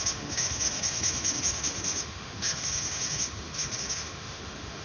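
Alcohol marker scribbling on vellum: faint, scratchy back-and-forth strokes of the marker tip, pausing briefly a few times.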